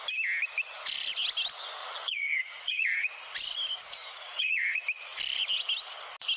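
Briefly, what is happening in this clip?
Orange-headed thrush singing.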